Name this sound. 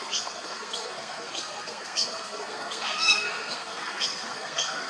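cockatoo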